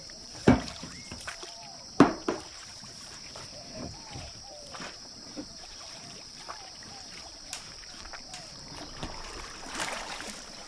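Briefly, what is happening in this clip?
Hands squeezing and mixing soft, crumbly dough in a glass bowl, with squishing and rustling.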